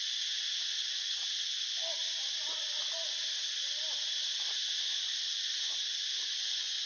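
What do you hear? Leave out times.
Steady, high-pitched insect chorus.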